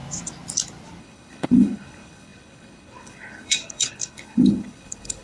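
A small knife scoring the tough rind of a pomegranate, heard as a series of short, sharp crackling clicks, with a few dull thuds of the fruit being handled.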